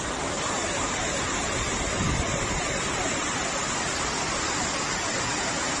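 Heavy hail and rain coming down hard, a loud, dense, steady hiss, with a dull thump about two seconds in.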